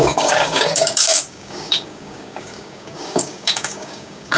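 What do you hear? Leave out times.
Bathroom sink tap running into the basin in two spells.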